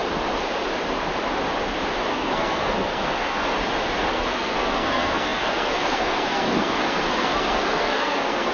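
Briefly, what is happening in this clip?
Ocean surf breaking and washing up on the shore in a steady wash, with wind buffeting the microphone.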